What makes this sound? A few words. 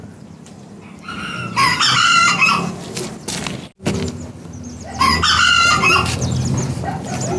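rooster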